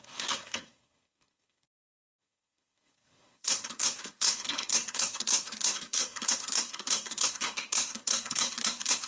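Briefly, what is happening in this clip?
Smith-Corona Super Sterling manual typewriter.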